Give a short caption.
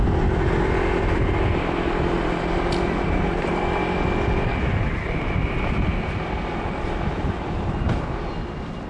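A motor vehicle passing along the street.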